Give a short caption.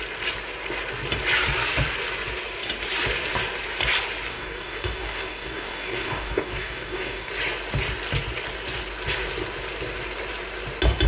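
Beef and onions sizzling in oil in an aluminium pressure-cooker pot while being stir-fried at the browning (bhuna) stage, with a plastic spatula scraping and clicking against the pot.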